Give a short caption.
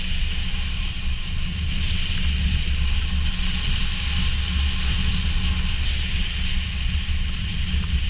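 A car driving fast on a snow-covered road, heard from a camera on its roof: a steady rush of wind and road noise over a low rumble.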